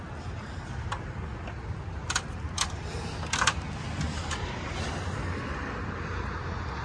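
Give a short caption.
Steady rumble of distant road traffic.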